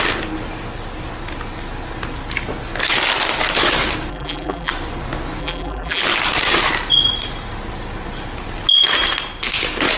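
Plastic bag of shredded cheese crinkling in short bursts as cheese is shaken out of it, four or five times with quieter pauses between and more rustling near the end.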